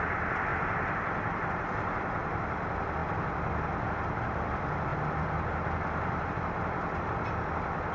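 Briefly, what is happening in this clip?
Heavy diesel engines running in a steady drone: off-highway haul trucks and a crawler bulldozer working the pit close by.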